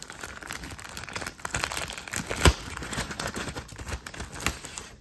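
Clear plastic bag crinkling and rustling as a paper instruction manual is worked out of it: a dense run of fine crackles, with one sharper crack about two and a half seconds in.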